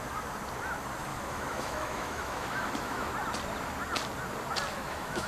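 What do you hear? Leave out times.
An animal calling.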